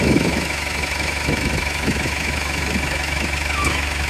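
A heavy machine's engine idling steadily, with a steady high whine over it.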